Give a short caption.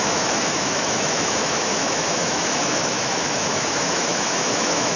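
Tiered waterfall pouring over rock ledges into a shallow pool: a steady rush of falling water.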